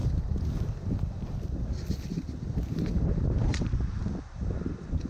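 Wind buffeting the microphone as a continuous uneven low rumble, with one brief sharp click about three and a half seconds in.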